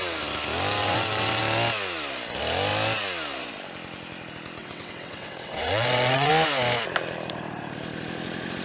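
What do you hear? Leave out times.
Chainsaw started and run in several bursts, its engine pitch rising and falling as it revs and cuts into a standing tree's trunk.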